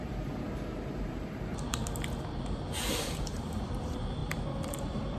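Steady low rumble of a road vehicle in motion, with a few light clicks and a short hiss about two and a half seconds in.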